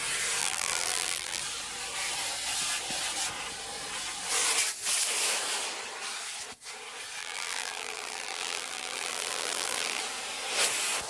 Sound effects > Other mechanisms, engines, machines
Car vacuum being used on car interior.